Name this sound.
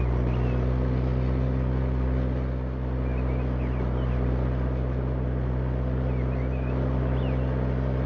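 car engine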